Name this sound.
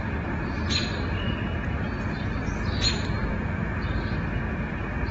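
bird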